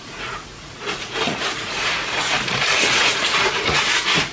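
Shipping packaging being handled: the protective wrap sheet rustling and the foam inserts and cardboard box knocking lightly, a few scattered taps with a longer stretch of rustling in the second half.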